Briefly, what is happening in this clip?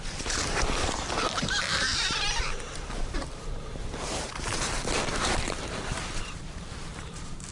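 Irregular rustling and scuffing of heavy winter gloves and clothing as a just-caught bluegill is landed and handled on snow-covered ice.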